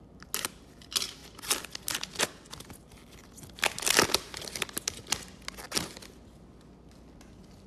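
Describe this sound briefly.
Trading card pack wrappers being torn open and crinkled, in two spells of loud crackling with a quieter stretch of cards being flipped through in gloved hands between them.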